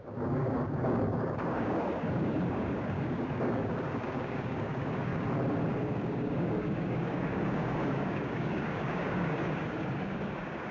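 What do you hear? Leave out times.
A sudden heavy downpour.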